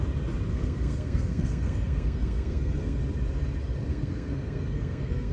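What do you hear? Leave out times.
Empty coal hopper cars rolling past steadily, the continuous noise of their wheels on the rails.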